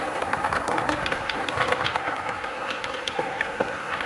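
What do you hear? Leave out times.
Model trains running on the track. First, a model tank locomotive and coaches approach, the running noise growing louder with many sharp clicks from the wheels on the rail.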